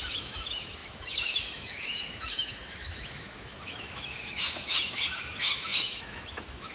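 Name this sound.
birds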